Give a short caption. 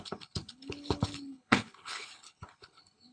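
Fish being salted by hand in a basin: a plastic salt packet crinkling, salt sprinkling onto the fish, and wet fish pieces handled and rubbed, in irregular rustles and sharp clicks.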